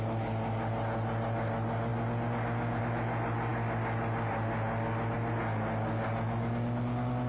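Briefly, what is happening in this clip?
Tractor engine running steadily under load, driving a PTO-powered silage chopper that chops green crop stalks and blows them out through its spout.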